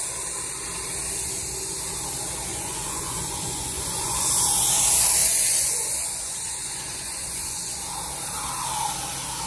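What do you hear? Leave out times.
Fendt combi baler's bale wrapper winding silage stretch film around a round bale.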